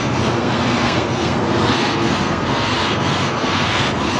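An oiled paper towel held in tongs is rubbed back and forth over the hot steel of a Blackstone griddle, about three wiping strokes a second. This is the oil being spread thin to season the new griddle.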